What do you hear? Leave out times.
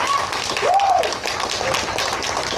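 Audience clapping and cheering.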